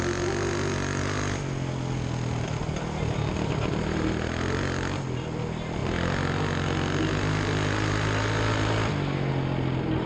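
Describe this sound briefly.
Mini bike's small engine running while riding, with wind rushing over the microphone.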